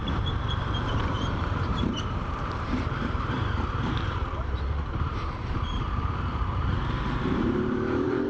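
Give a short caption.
Motorcycle engine running steadily under the rider, with wind rushing over the onboard microphone while riding through traffic.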